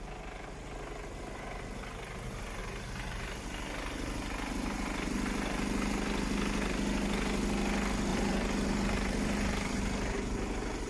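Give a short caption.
Mercedes-Benz Actros 1840 tractor unit's inline-six diesel engine idling steadily.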